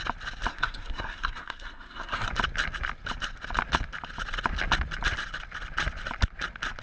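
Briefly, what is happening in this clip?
Mountain bike descending a rough dirt trail at speed: a continuous clatter of frame, chain and components rattling over rocks and roots, with a steady high buzz underneath and wind rumbling on the microphone.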